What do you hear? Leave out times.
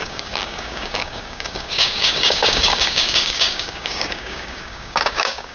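Tokyo Marui SCAR airsoft electric rifle firing close by.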